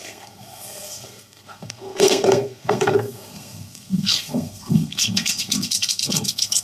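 Wet hair and scalp squelching under hands scrubbing and squeezing over a sink: a few louder wet splats about two seconds in, then a quick run of short rhythmic squishes, about three a second, in the second half.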